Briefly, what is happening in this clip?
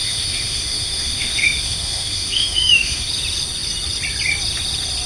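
Insects buzzing steadily at a high pitch.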